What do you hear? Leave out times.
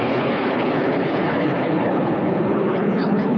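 Formation of jet aircraft passing overhead, the Red Arrows' BAE Hawk jets: loud, steady jet noise with no break.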